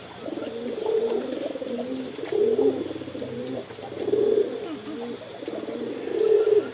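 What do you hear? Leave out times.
Male domestic pigeon courtship-cooing at a hen.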